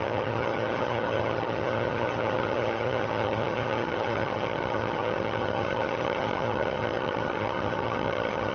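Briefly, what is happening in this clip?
Radial arm drill running steadily, its motor and gearbox giving a constant whine over a low hum, as the bit drills a retaining-bolt hole through the thick steel of an excavator bracket.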